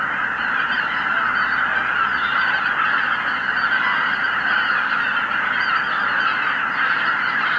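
Large flocks of greater white-fronted geese giving their flight calls, a faint, steady, unbroken chorus of many overlapping honks and yelps as they fly in together to roost.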